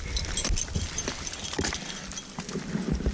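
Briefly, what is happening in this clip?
Ice axes and crampons striking and scraping on ice and rock: irregular sharp knocks and scrapes, with bursts of low rumble in between.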